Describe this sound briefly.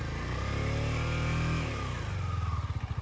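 KTM Duke 250 single-cylinder engine running as the bike is ridden over rough ground, its revs rising and falling, with a few abrupt breaks.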